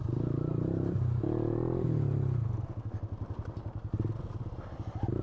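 Motorcycle engine heard from the rider's own bike on a rough dirt track, running hard under throttle. About two and a half seconds in it drops to a quieter, uneven putter as the throttle eases off, then picks up strongly again near the end.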